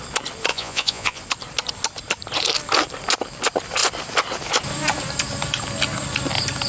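Close-up mouth sounds of someone eating cooked octopus: sharp lip smacks and chewing clicks about three a second, with a short slurp or two.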